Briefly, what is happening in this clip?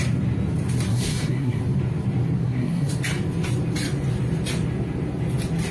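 Steady low machinery hum throughout, with scattered faint rustles and clicks from handling in the enclosed space.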